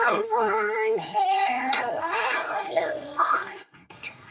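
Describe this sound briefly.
A young child singing in a high voice, holding long notes that slide between pitches, in a few phrases with short breaks between them.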